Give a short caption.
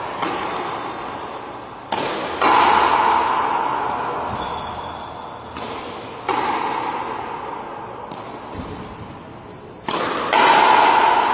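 A rubber frontenis ball being struck by rackets and smacking off the fronton wall.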